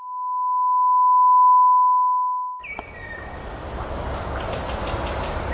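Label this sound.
test tone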